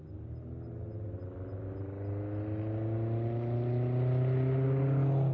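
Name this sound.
sports car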